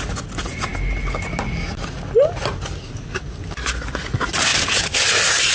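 Cardboard gift box handled and opened, with scattered light taps and clicks. About four and a half seconds in, a styrofoam insert starts scraping and rubbing against the cardboard as it is pulled out of the box.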